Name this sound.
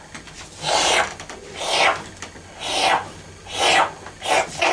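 scraping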